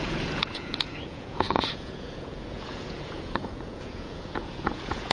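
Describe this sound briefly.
Steady wind and water noise while wading in shallow water.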